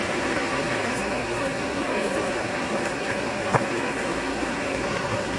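Steady hum and hiss with faint steady tones, broken by a single sharp light click a little before four seconds in and a softer click near the end.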